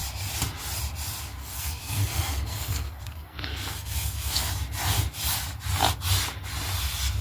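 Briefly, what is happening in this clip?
Cleaning wipe rubbed back and forth over a ThinkPad laptop's keyboard and palm rest, giving faint, uneven rubbing strokes.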